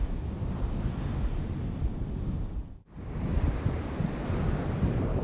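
Surf breaking on a beach with wind buffeting the microphone, a steady rushing noise that cuts out for a split second about two and a half seconds in.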